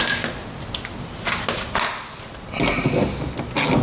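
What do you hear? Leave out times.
Hand socket ratchet clicking as it tightens the screw that holds a mud flap.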